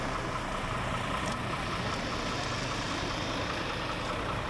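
An engine idling steadily, a constant drone with a steady whine above it.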